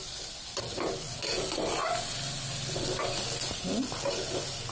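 Chopped onions and carrots frying in oil in a pan with a steady sizzle, stirred with a spatula that clicks and scrapes against the pan several times in the first couple of seconds.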